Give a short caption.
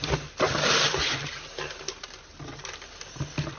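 Shredded paper filler rustling as handfuls are pushed back into a cardboard box.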